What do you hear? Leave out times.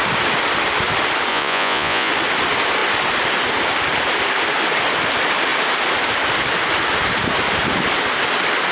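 Steady rushing of the Boyne River's flowing water.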